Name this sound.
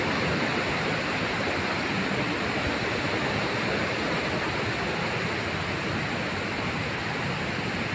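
waterfall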